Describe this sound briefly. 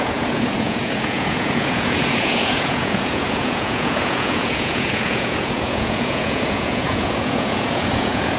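A stream's current rushing steadily, an even wash of noise, with a thin steady high whine above it.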